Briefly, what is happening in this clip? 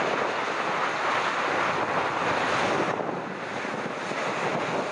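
Boeing 787-8 landing on a flooded, wet runway: the jet engines and the hiss of water spray from the wheels through touchdown and rollout.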